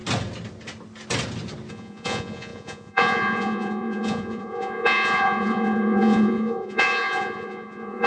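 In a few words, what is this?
church bell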